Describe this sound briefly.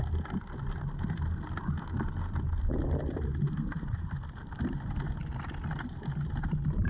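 An action camera plunged into calm seawater.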